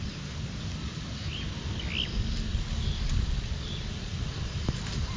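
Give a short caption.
Wind buffeting the microphone as a steady low rumble.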